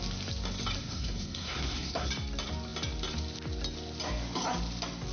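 Chopped onions frying and sizzling in hot oil in a metal kadai, with a slotted metal spatula stirring and scraping them against the pan in repeated strokes.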